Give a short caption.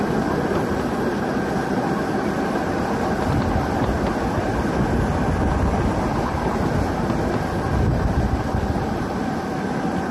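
Miniature steam locomotive and its riding train running along the track.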